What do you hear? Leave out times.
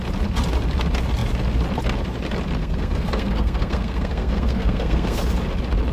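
Steady rain falling on a car's roof and windows, heard from inside the cabin, with scattered sharper drop clicks.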